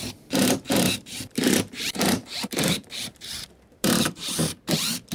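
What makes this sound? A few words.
cordless drill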